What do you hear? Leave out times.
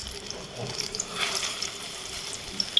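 Flour-coated chicken pieces sizzling in hot frying oil as they are laid into the pan by hand, with scattered small pops and crackles.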